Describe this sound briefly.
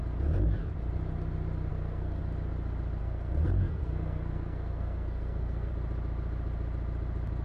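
Volkswagen Mk6 Golf 2.0 TDI diesel engine idling through a resonator-deleted stock Mk6 GTI exhaust.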